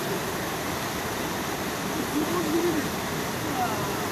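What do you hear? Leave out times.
Mountain stream rushing over small cascades between rocks: a steady rush of water.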